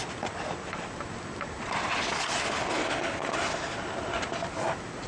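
Rustling and light tapping of glossy cardboard and paper as a DVD box set's printed panels and photo pages are handled and flipped, with a couple of sharp clicks near the end.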